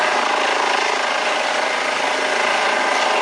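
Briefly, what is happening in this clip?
Eurocopter EC135 air-ambulance helicopter lifting off from a hover and climbing away: a steady rush of rotor and turbine noise with a thin high whine on top, swelling and easing slightly as it climbs overhead.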